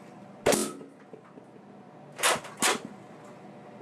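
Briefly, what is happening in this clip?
Nerf blaster with a rotating six-round chamber being cocked and fired shot after shot, emptying its foam ball rounds.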